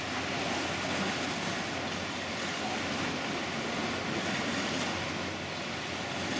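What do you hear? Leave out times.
Steady wash of the sea against the rocks mixed with wind noise on the microphone.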